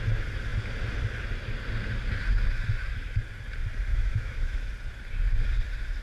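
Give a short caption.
Wind buffeting the microphone of a camera carried down a ski run.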